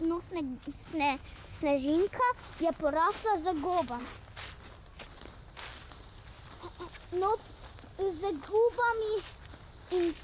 Trije ribniki, Podova, Slovenia - lecture: on mushrooms
short lecture on mushrooms while walking on a path through reeds